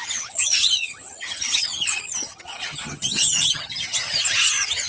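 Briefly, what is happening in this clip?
A group of banded mongooses chittering and squealing without pause in many rapid, high-pitched calls, the sound of the group alarmed at a monitor lizard by their den.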